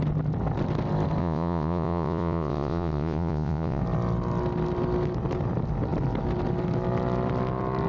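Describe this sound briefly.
KTM 890 Duke R's parallel-twin engine running hard at track speed, its pitch drifting down and rising again several times.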